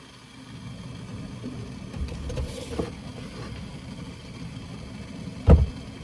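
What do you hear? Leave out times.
Kitchen cookware being handled on a stovetop: several separate knocks and clinks.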